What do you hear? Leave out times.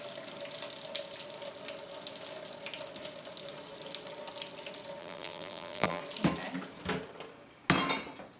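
Hot cooking water being poured off a pot of collard greens into a stainless steel sink, a steady splashing pour, as the first boiling water is drained from the greens.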